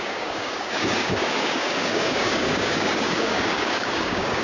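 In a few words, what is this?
waves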